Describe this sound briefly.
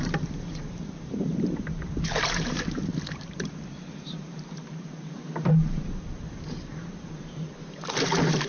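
A hooked largemouth bass splashing and thrashing at the surface beside a kayak, in several short noisy bursts.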